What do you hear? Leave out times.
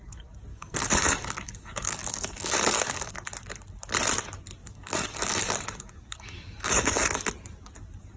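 Crinkly nylon cat play tunnel rustling and crackling in irregular bursts as a Maine Coon cat moves around inside it, with quieter pauses in between.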